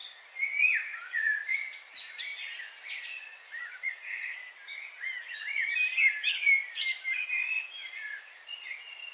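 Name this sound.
bird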